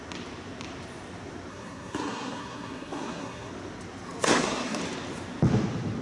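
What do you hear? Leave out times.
A tennis racket strikes the ball on a serve: a loud, sharp hit that echoes through a large indoor tennis hall.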